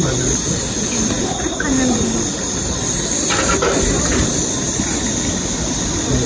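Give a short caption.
Crickets chirping steadily in the night air.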